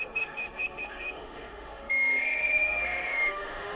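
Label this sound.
siren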